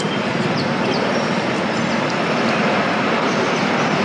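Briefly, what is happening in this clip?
Steady outdoor ambient hiss.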